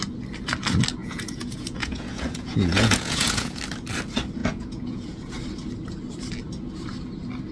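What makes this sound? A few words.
snack wrapper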